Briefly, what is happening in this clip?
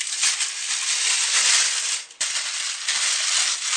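Kitchen food-prep sounds.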